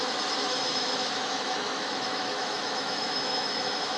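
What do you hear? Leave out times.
Jet engines of a C919 airliner (CFM LEAP-1C turbofans) running at low taxi power. It is a steady rushing noise with an even high whine and a lower hum over it.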